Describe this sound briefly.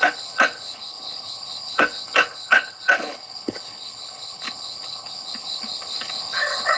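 Chisel being hammered into a bamboo pole to cut a hole.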